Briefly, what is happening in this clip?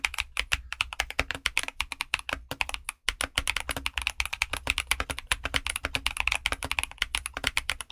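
Fast, continuous typing on a modded Redragon Shaco Pro mechanical keyboard with Epo Budgerigar switches, LDPE and PE foam inside, and YMDK Godspeed PBT keycaps.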